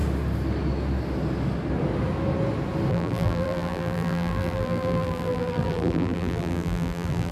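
Steady low rumbling noise, with a faint drawn-out whine through the middle that dips slightly before fading.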